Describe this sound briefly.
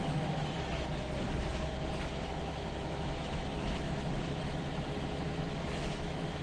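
Scania L94UB bus's rear-mounted diesel engine running under way, heard inside the saloon.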